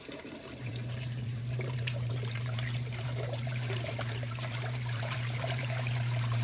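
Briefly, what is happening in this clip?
Kuppet portable washing machine running with a load of water.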